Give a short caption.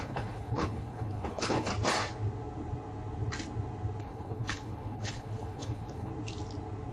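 Small tools and hardware handled on a workbench.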